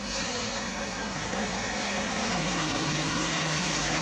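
Road traffic: a motor vehicle's engine and tyre noise growing steadily louder as it approaches.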